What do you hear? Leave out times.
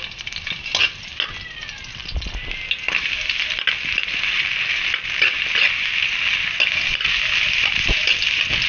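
Garlic sizzling in hot oil in a wok, with spatula scrapes and taps against the metal.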